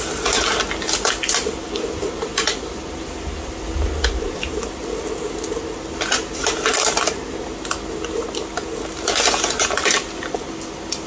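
Small clicks and scrapes of a wooden craft stick worked along the edge of a silicone resin mould, in a few short clusters.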